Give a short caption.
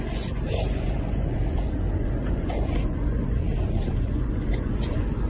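Car engine running in a drive-thru lane.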